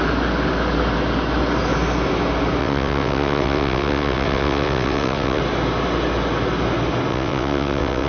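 Small paddy tractor engines running steadily under load as the tractors work a flooded rice field, a continuous even drone with no changes in pace.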